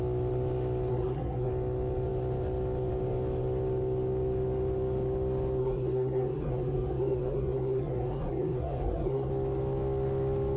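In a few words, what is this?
scooter engine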